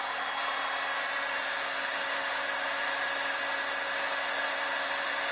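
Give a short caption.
Corded electric heat gun running steadily: an even blowing whir with a constant hum underneath.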